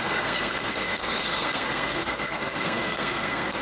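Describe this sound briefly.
Insects calling in summer.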